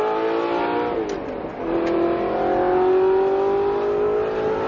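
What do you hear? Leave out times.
Audi R8's 4.2-litre V8 through an aftermarket Fi valved exhaust with the valves open, heard from inside the cabin under hard acceleration: the engine note climbs in pitch in about four pulls, dipping briefly at each gear change.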